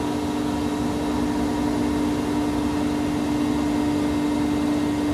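CNC lathe running a turning cycle on a stainless steel shaft, spindle at 1500 rpm with coolant flowing: a steady machine hum with one constant low whine.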